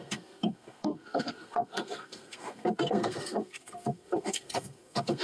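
Irregular knocks and clinks of a front brake caliper being handled by gloved hands, metal parts knocking together.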